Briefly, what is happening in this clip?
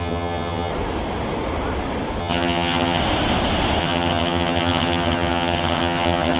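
Low, uneven rumble of wind on the microphone over a gently flowing river.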